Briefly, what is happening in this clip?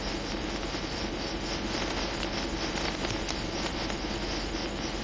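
Steady roadside background at a night traffic stop.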